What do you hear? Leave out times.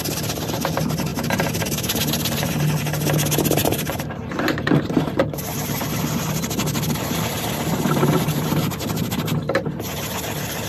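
Small bristle brush scrubbing a foamy suede shampoo into wet suede leather, a steady scratchy rubbing with a few brief breaks.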